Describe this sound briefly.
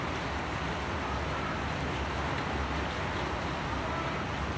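Steady rain falling, an even, unbroken hiss of drops.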